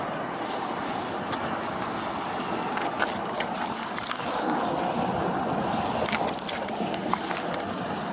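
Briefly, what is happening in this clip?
Handling noise on a body-worn camera: clothing rubbing and rustling against the microphone, with metal jingling and sharp clicks from keys or cuffs, over a steady background hum.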